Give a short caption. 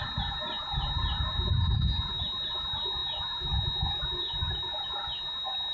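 Open-air swamp ambience: many short bird chirps and calls over a steady high-pitched insect whine.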